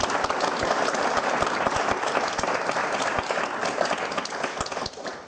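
Audience applauding at the end of a lecture, thinning out to a few last claps near the end.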